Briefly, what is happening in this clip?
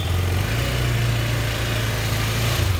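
250 Adventure motorcycle's engine running steadily at low speed.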